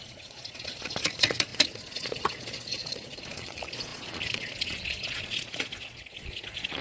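Pot of rice boiling in its starchy water, stirred with a metal ladle that clinks and scrapes against the metal pot many times.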